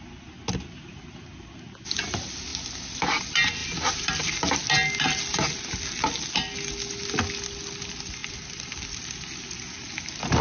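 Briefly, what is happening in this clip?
Onions and sliced yellow squash frying in oil in a nonstick pot.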